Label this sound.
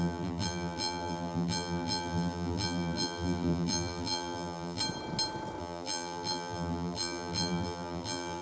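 crossing bell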